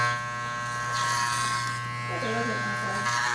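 Electric hair clippers buzzing with a steady hum, running through a boy's hair. The buzz is loud at first and drops to a quieter level about half a second in.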